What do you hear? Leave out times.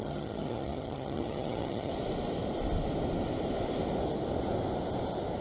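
Sea swell washing over a rock ledge: a steady rush of surf that swells louder several times as waves come in.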